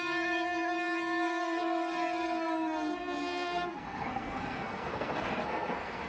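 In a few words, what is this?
train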